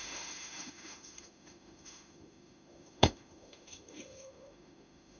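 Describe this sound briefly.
A hoe working a muddy riverbank.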